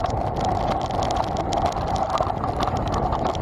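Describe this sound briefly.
Mountain bike rolling fast over a bumpy dirt forest trail, heard through a bike-mounted action camera: a steady rumble of tyres and wind with frequent small knocks and rattles from the jolting ride.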